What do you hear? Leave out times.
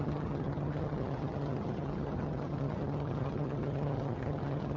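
Airbus H125 (Esquilo AS350 B3e) helicopter running.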